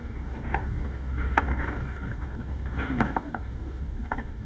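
Scattered light knocks and clinks of an aluminium ladder and a firefighter's gear as the ladder is gripped at its rungs, over a steady low rumble.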